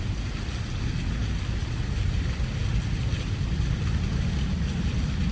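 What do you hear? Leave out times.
Steady low outdoor rumble with a faint hiss above it, even throughout with no distinct events.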